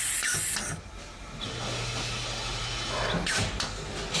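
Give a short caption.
Compressed-air hiss from the vacuum pick-up of a pneumatic barcode-label applicator.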